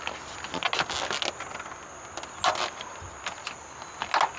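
Several sharp clicks and taps as a homemade shade panel is pressed into a car's side-window frame, its magnets snapping onto the metal door frame; the loudest clicks come about two and a half and four seconds in.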